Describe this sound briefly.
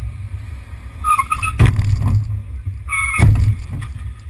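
Car interior as heard on a dash-cam: a steady low rumble of engine and road.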